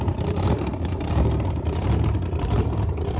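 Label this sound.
engine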